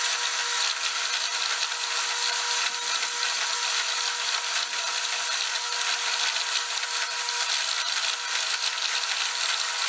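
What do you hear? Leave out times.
Central Machinery 7x12 horizontal metal-cutting bandsaw running and cutting through a rectangular steel tube, with bad vibration in the blade.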